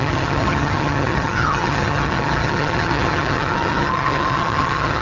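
Tractor engines running with a steady low rumble, amid general outdoor noise. A short high tone glides down about one and a half seconds in, and a thin tone rises and holds near the end.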